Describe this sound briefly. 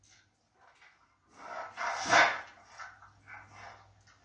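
A sloth bear working at hanging wooden enrichment feeders.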